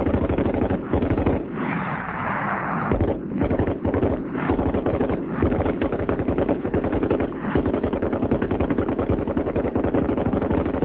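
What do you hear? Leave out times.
Water-cooled Browning machine gun firing long, sustained bursts of automatic fire, broken only by a few brief pauses.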